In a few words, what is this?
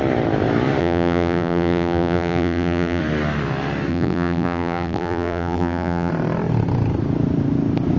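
motorcycle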